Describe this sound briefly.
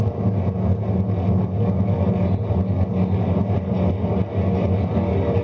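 Live instrumental rock from a drum kit and an electric guitar, loud and dense.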